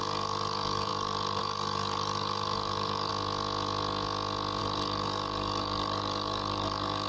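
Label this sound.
coffee machine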